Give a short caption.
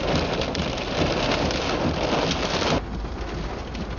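Large hailstones pelting gravel and grass: a dense, steady hiss thick with sharp clicks and ticks of stones hitting the ground.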